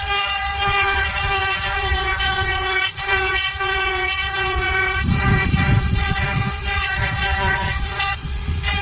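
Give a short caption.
Flexible-shaft rotary carving tool whining steadily at high speed, its bit grinding into a dried gourd shell in short repeated passes.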